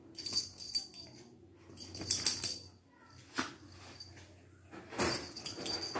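Two Lhasa Apso dogs play-fighting on a fabric sofa: several short bouts of scuffling and rustling, with dog sounds mixed in. The longest bout comes near the end, and there is a sharp click about three and a half seconds in.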